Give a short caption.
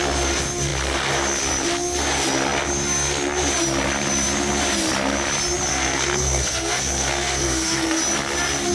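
Mikado Logo 700 electric RC helicopter flying 3D aerobatics, with the rotor blades and the whine of the electric motor and drivetrain. Their pitch dips and recovers continually as the collective loading changes through the manoeuvres.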